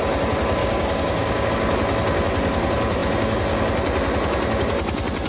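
An engine running steadily, with a fast even pulsing low down and thin steady whining tones that fade about four and a half seconds in.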